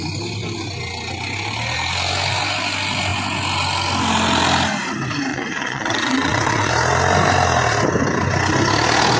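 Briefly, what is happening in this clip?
Tractor diesel engine running, its pitch rising and falling several times as the tractor drives and works its front bucket loader.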